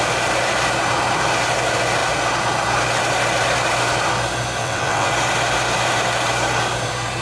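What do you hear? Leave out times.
Hot air rework station blowing: a steady rush of air over a low hum, swelling briefly a few times. It is heating the circuit board to melt the solder and seat a new USB charging port.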